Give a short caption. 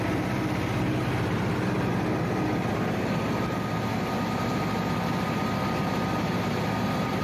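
Farm tractor engine running steadily while pulling an implement across a field, heard up close from the driver's seat.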